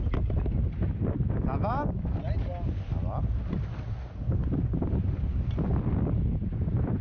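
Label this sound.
boat engine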